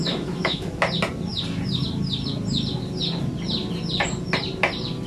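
Chicks peeping without pause, a quick run of high, falling cheeps several times a second. A few sharp clinks come from a serving spoon on plates about a second in and again near four to five seconds.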